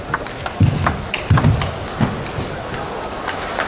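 Table tennis ball struck back and forth in a rally: sharp clicks of the celluloid ball off the rubber paddles and the table, some with a low thud, irregularly spaced. The clicks stop after about two and a half seconds as the point ends.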